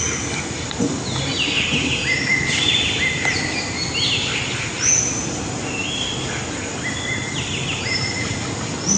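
Forest ambience with several birds calling: short whistled notes at a few different pitches, repeated throughout, with some quick trills, over a faint steady background hiss.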